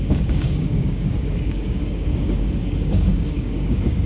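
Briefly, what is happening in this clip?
Metro train heard from inside the car, pulling out of a station and gathering speed.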